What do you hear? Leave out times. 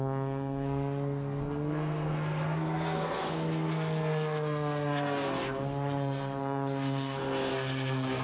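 Single-engine aerobatic propeller plane flying a display routine, its engine and propeller note continuously changing pitch as it manoeuvres.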